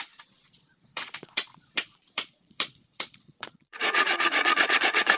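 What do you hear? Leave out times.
Hand saw cutting through a green bamboo culm.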